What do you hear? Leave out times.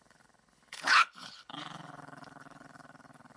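Small long-haired dog growling to guard a package of Reese's cups.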